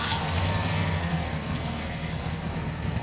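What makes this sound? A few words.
truck engine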